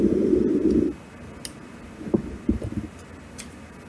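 Tarot cards being laid out and slid into place on a cloth mat: a dull rustle of sliding for about the first second, then a few light taps as the cards are set down.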